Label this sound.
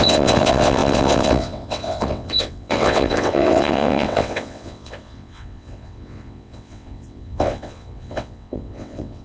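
sewing machine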